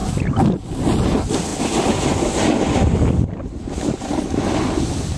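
Wind rushing over a small camcorder's microphone while snowboarding downhill, mixed with the board sliding and scraping over the snow. The loudness swells and drops as the rider turns.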